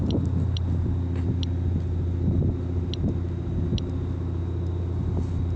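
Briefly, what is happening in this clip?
An Inspector+ Geiger counter chirps at irregular intervals, one short high beep per detected count, about seven in the stretch. That sparse rate is ordinary background radiation, with the meter reading about 0.09 µSv/h. Under the chirps runs a steady low engine drone.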